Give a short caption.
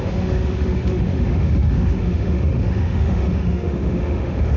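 Freight wagons of a Network Rail engineering train rolling steadily past at close range: a continuous wheel-on-rail rumble with a faint steady whine over it.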